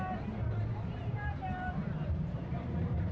neoscenes: Boy Scout hotdog stand